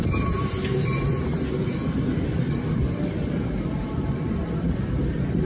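NJ Transit commuter train cars rolling past close by along the platform: a steady rumble of steel wheels on rail, with a few sharp clicks about half a second in and a faint high-pitched wheel squeal through the middle.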